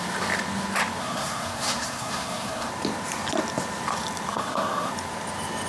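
A handful of faint clicks and taps as a Tiffen UV filter's hinged plastic case is opened and the metal-ringed filter is lifted out and handled.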